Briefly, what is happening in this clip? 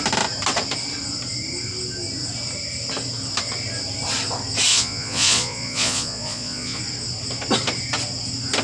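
Steady high-pitched chirring of crickets. It is broken by a few brief rustles and knocks.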